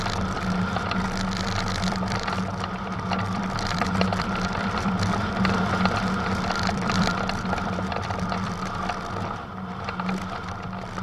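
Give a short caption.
Wind rushing over a hang glider in gliding flight, with a steady low hum and a few light rattles from the glider.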